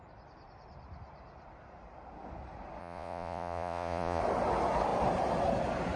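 A locomotive-hauled railtour, led by Class 86 electric locomotive 86259 with Class 47 diesel 47746 behind, approaches and runs through the station. The rumble of wheels on rail builds steadily, is loudest about four and a half seconds in as the locomotives pass close by, then begins to ease.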